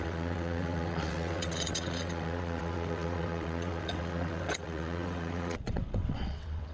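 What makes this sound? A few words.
electric drill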